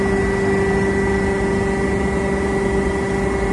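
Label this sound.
hydraulic press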